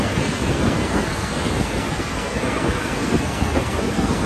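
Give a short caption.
Multnomah Falls running high after heavy rain: a steady rush of falling water.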